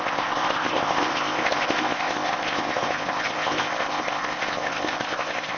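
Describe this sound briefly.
Creek water running steadily.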